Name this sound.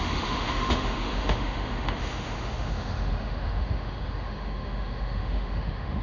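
train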